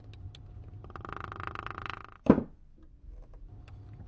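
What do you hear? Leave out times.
Kinetic sand being packed into a glass with a plastic tamper.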